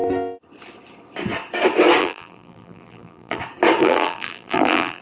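Serrated knife sawing through a roasted chicken breast on a wooden cutting board, in three sawing strokes, the first about a second in.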